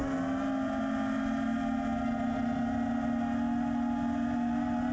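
FPV quadcopter's brushless motors and propellers whining, heard from the onboard camera. The pitch climbs slightly in the first half second, then holds steady as the quad cruises at a constant throttle.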